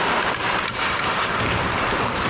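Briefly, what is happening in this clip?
Ice hockey play close to the goal: skate blades scraping and carving the ice, with a few sharp clacks of sticks or puck.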